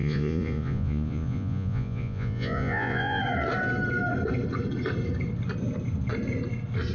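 A rooster crowing, one long crow about two and a half seconds in, over a steady low hum.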